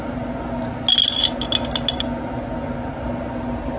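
A metal fork clinking against a glass jar: a quick cluster of bright, ringing clinks about a second in, then a few lighter taps, over a low steady hum.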